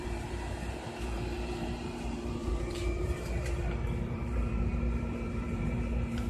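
A steady machine hum on two constant low tones, over a low rumble of wind or handling on the microphone, with a few sharp clicks about three seconds in.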